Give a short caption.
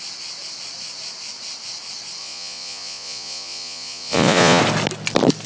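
A CO2 canister packed with 15 g of black powder explodes with one loud sharp blast and a short decaying tail.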